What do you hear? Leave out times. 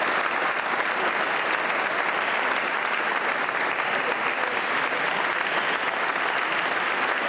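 Audience applauding.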